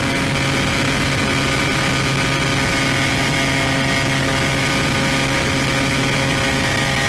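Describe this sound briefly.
Multiplex EasyStar RC plane's electric motor and pusher propeller running at steady throttle in flight, heard through the camera mounted on the plane: a loud hum that holds one pitch throughout.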